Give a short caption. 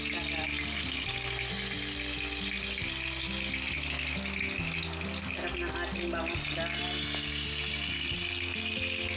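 Butterflied milkfish (daing na bangus) frying in hot oil in a pan, a steady sizzle.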